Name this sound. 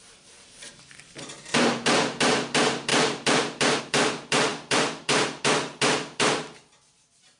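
body hammer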